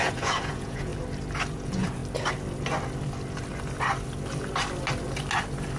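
A metal spoon stirring and scraping a frying onion, carrot and tomato-paste sauce around a nonstick frying pan, in a string of short irregular strokes, with faint sizzling of the oil.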